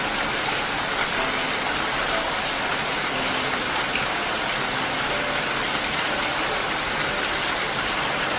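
Steady rain: a dense, even hiss of falling rain with faint scattered drop sounds in it.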